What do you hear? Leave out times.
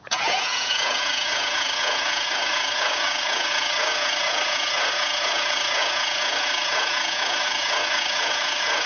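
Lycoming IO-360 aircraft engine being turned over by its starter motor without firing, to build oil pressure before the first start.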